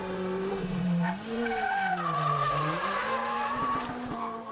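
Rally car engine revving, its pitch dropping and climbing again twice before holding steady, with tyres squealing through the middle.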